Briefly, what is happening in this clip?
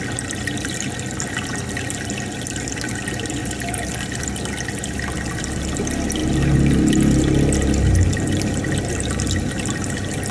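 Aquarium water bubbling and trickling steadily, with a fine crackle of small air bubbles breaking at the surface.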